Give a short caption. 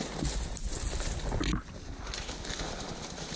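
Horses walking on a woodland trail, their hooves rustling and crunching through dry fallen leaves.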